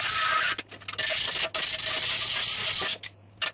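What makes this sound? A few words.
sanding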